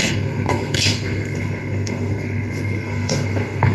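Hard chocolate being snapped by hand and the pieces dropping into a mixer jar: a few scattered small clicks and snaps, the sharpest about a second in and a little after three seconds.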